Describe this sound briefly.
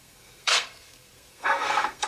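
Steel guillotine-tool die blocks being picked up and set down on a metal bench top: a handful of separate clinks and scrapes of steel on steel.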